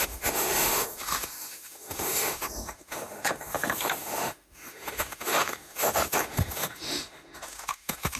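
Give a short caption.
Footsteps crunching over snow and rocky ground, an irregular run of crunches and scrapes with short pauses.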